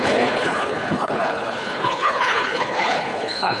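Reverberant sports-hall ambience during a fencing bout: scattered voices from around the hall mixed with short squeaks and thuds of fencers' footwork on the piste. A brief high tone sounds near the end.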